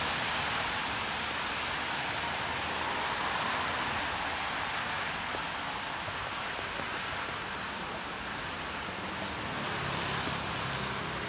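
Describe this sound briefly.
Steady rain falling, a continuous hiss that swells and eases a couple of times and grows gradually softer.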